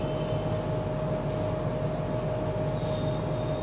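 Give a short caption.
Steady room hum with a constant mid-pitched whine, from a running fan or air conditioner.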